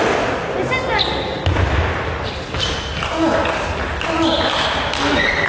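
Table tennis rally: the ball clicking sharply off bats and table in an irregular series, over a background of voices in the hall.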